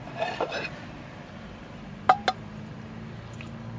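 Spaghetti being served from a cooking pot into a ceramic mug: soft wet scraping and squishing about half a second in, then two sharp clinks of the utensil against the pot or mug about two seconds in, over a steady low hum.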